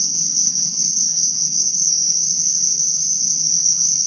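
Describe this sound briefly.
Steady high-pitched insect chorus, a continuous shrill buzz that does not change, with a low steady hum beneath it.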